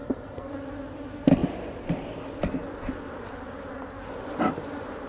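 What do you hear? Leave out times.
Honey bees buzzing in a steady low hum as a frame crowded with bees is shaken into a nuc box, with a few short knocks.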